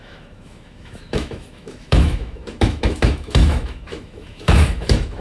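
An irregular run of thumps and slaps from people play-fighting and hitting each other, starting about a second in, with the heaviest blows near the middle and end.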